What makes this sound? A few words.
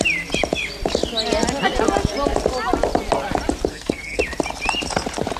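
horse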